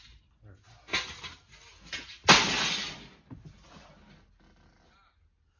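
A sharp bang, a second knock about a second later, then a louder rough crash lasting about half a second, as a window is worked free of its opening.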